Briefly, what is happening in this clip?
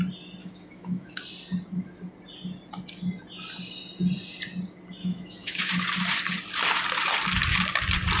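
Soft scattered eating clicks.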